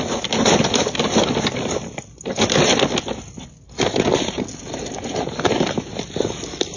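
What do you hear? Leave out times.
Coarse bath salt and rice grains crunching and crackling as they trickle from a hand onto a heap: a dense run of tiny clicks with a few short breaks.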